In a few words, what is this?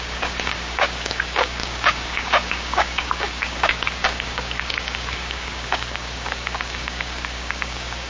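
sound effects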